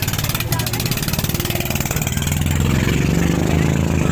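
Boat engine running steadily with a fast, even beat, growing louder about three seconds in.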